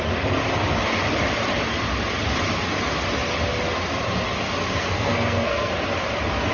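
O scale model trains running on the layout: a steady rumble and whir of wheels on track and electric motors as a passenger train passes. Near the end there is a brief sharp sound followed by a short stepped tone.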